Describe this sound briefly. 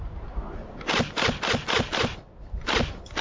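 Airsoft gun firing single shots in quick strings.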